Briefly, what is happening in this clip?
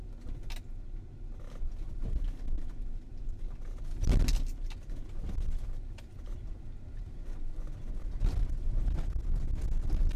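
Off-road vehicle driving over a rough dirt track.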